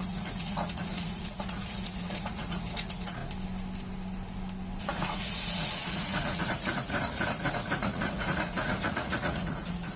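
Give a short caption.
Gas wok burner running with a steady hum, a metal ladle clinking and scraping in a carbon-steel wok, and food sizzling in the hot wok.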